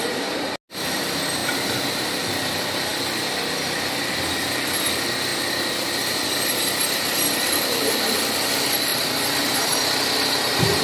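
Steady whirring of electric fans, with a faint high hum running through it. The sound drops out for a moment about half a second in.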